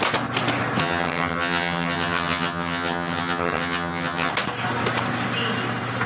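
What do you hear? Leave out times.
Pneumatic staple gun firing staples through upholstery fabric into a wooden headboard panel: a series of sharp clacks at uneven spacing, over a steady low hum.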